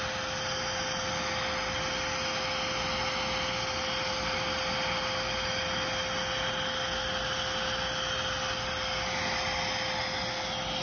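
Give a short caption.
Vacuum cleaner running, its hose nozzle sucking gunk out of a car's rain-well drains: a loud, steady rushing noise.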